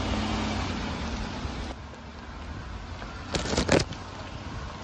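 Truck engine running low as the truck backs slowly along a rough dirt road, with a short clatter of sharp knocks about three and a half seconds in.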